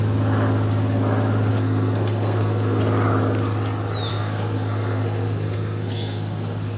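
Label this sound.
engine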